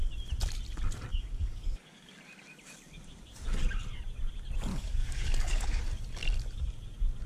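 Wind buffeting the camera microphone as a low rumble. It drops away for about a second and a half around two seconds in, then returns. Scattered clicks and knocks come from handling the fishing rod and spinning reel.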